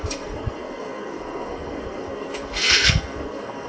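White plastic gooseneck desk lamp being handled and twisted: a couple of light clicks, then a short rasping rub of plastic about three seconds in.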